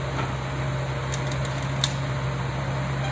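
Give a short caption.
Steady low machine hum under an even hiss.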